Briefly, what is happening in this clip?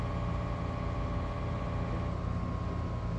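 Fast wire EDM's axis drives whining steadily over a low machine hum as the head moves back.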